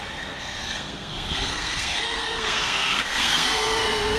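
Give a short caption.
Scale radio-controlled cars racing on asphalt: their motors whine up and down in pitch as the cars accelerate and brake, over tyre noise.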